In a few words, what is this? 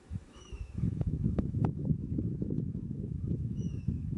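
bird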